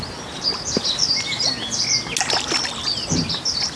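Small songbirds chirping and twittering continuously over a low background rumble, with one sharp click a little past halfway.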